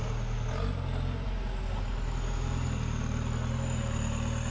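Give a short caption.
Modified off-road jeep's engine running steadily as it pulls up a steep muddy bank out of a stream.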